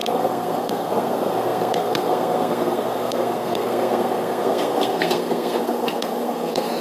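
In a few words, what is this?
door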